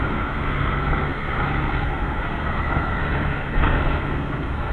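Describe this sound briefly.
Steady low drone of a running engine, with a faint steady whine above it, holding level with small bumps.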